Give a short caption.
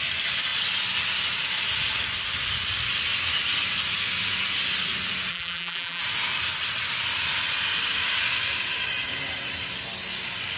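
An air-powered spray gun with a Raptor urethane bed-liner bottle screwed on, spraying the coating.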